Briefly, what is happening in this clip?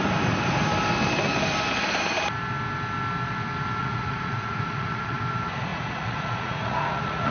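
Rapid gunfire.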